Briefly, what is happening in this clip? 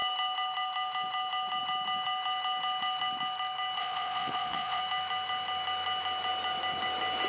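Dutch level-crossing bells ringing rapidly and steadily.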